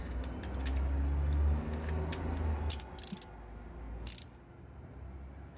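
Ratchet with a universal-joint socket working the water pump mounting bolts: a few scattered sharp metallic clicks and clinks of the tool, over a low steady rumble that swells in the middle.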